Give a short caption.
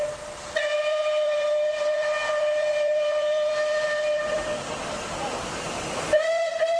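Steam locomotive whistles sounded in several long blasts at two slightly different pitches as two steam trains meet, over the running noise of a train heard through an open carriage window.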